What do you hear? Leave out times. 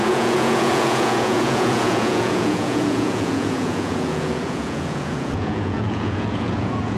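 A field of IMCA Sportmod dirt-track race cars running hard, their V8 engines blending into one loud, continuous sound.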